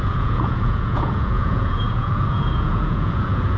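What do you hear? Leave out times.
Steady rush of wind and road noise from a moving motorcycle, heavy in the low end, with no breaks or changes.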